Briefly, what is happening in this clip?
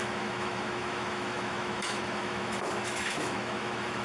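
Light metallic taps and clinks of a small hammer on a thin tin coffee can, in scattered clusters, over a steady background hum.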